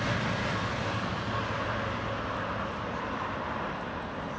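GO Transit commuter train running away down the track, its rumble fading steadily as it recedes.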